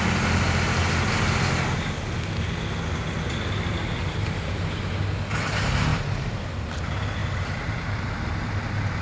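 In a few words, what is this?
truck engine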